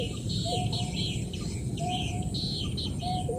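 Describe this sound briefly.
Repeated calls of a white-breasted waterhen.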